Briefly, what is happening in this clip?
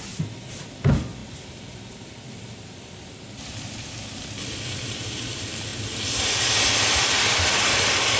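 Chopped vegetables sizzling in a large stainless-steel pot in several spells.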